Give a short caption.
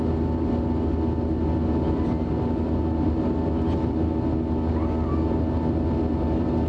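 Airbus A320-232's IAE V2500 turbofan engines and airflow heard inside the cabin during the climb: a steady drone with several constant humming tones over a low rumble and rush of air.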